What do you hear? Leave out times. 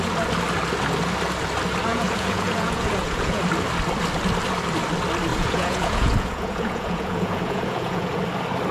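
Shallow rocky stream running over stones, a steady rushing and trickling of water.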